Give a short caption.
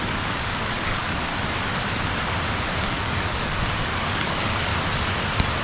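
Steady hiss of water, crossed by a scattering of sharp ticks.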